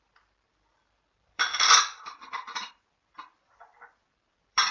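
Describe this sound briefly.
Metal spoon clinking and scraping against a dish as spices are spooned into a mixing bowl, in three bursts of clatter with a few light ticks between.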